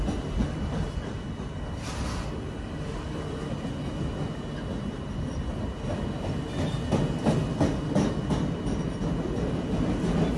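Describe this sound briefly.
Empty flatcars of a CSX freight train rolling past close by: a steady rumble with a rapid, uneven clatter of wheels clacking on the rails.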